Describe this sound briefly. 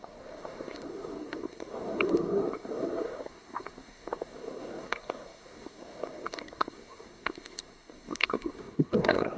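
Muffled underwater water sound picked up through a waterproof camera housing. The burbling swells and fades, with scattered sharp clicks and knocks throughout.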